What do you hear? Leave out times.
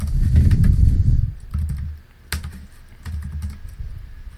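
Typing on a computer keyboard.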